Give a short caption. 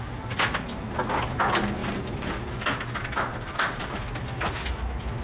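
Packing material being pulled off a new bicycle by hand: crinkling plastic and paper wrap with scattered sharp crackles and snaps.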